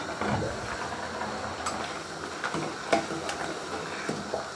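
A glass lid is lifted off a stainless-steel pot of simmering chicken soup, then a metal ladle stirs the bubbling soup, with a few light clinks of the ladle against the pot.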